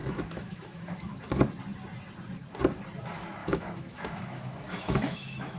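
Kitchen knife slicing green chilies on a plastic cutting board: separate knocks of the blade on the board, roughly one a second and unevenly spaced, over a steady low hum.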